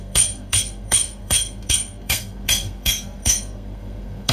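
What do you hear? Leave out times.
Hand tools working on a barber chair's hydraulic lift cylinder.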